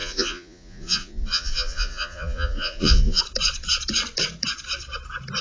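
Quick, repeated scratchy strokes of a stylus on a drawing tablet, several a second, with a brief pause about a second in, as the sculpting brush is dragged over the model.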